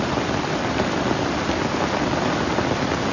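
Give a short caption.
Steady rain falling on broad leaves and garden plants: an even, unbroken hiss of drops.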